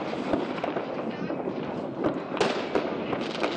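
Many fireworks and firecrackers going off at once: a constant crackle with sharp bangs at irregular intervals. The loudest bang comes a little under two and a half seconds in.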